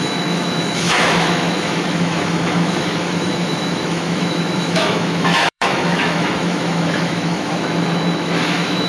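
C92K-80KJ CNC die forging hammer running in its shop, a loud steady hum with a faint high whine, broken by a few brief bursts of noise several seconds apart. There is a momentary dropout just past the middle.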